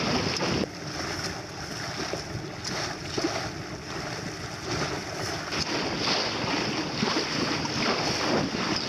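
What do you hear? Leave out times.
Wind buffeting the microphone over the rush of choppy sea water against a small sailboat's hull under sail.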